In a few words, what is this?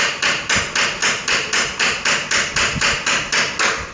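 knocking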